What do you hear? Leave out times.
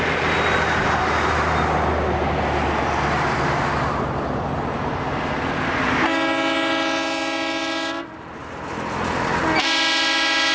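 Fairmont A8d rail motorcar running by with its newly fitted multi-chime air horns blowing four blasts: two long, one short.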